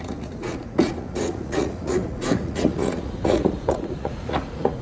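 Hand ratchet with a 7 mm socket clicking as it is worked back and forth to back out a small screw, an uneven run of sharp clicks about three a second.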